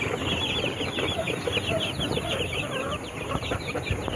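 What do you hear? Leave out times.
Young chicken chicks and quail in a mesh cage calling constantly: many overlapping short high peeps.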